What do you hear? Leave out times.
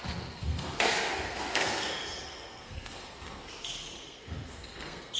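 Squash rally.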